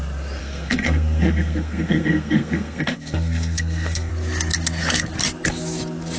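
Metal clicks and clinks of a SLIK ball head being set on and screwed onto a Gitzo Cremaillere 3 tripod's top plate: several sharp taps, most of them in the second half.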